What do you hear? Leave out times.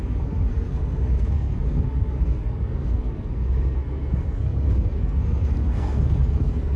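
Steady low rumble of a car driving, engine and road noise without a break, with a few faint short knocks.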